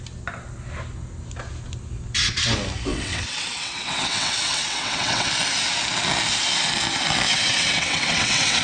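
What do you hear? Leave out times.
MIG welding arc running on aluminium engine-block parts.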